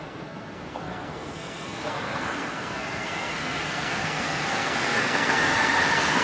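Montreal Metro Azur train pulling out of the station on its rubber tyres. Its traction motors whine and rise in pitch, and the train gets steadily louder as it accelerates past, from about one and a half seconds in.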